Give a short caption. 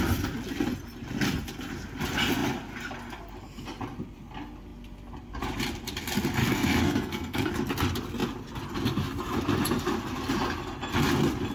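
Compact excavator running while it tears down a sheet-metal building.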